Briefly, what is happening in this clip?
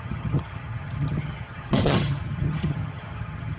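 Light knocks and clicks of a turbocharger and small parts being handled on a workbench.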